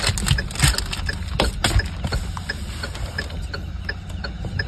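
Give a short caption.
Handling noises of a small item and a glass whisky bottle: crinkling and clicks.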